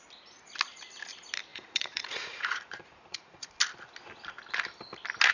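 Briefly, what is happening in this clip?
Small clicks and scraping of a screwdriver and plastic parts as a battery-powered Motorized toy engine's battery compartment is screwed shut.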